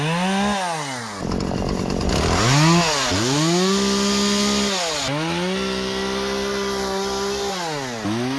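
Two-stroke chainsaw running at high revs while it works through the branches of a felled pine. Its engine note dips sharply and climbs back about five times, with a rougher, rasping stretch about one and a half seconds in.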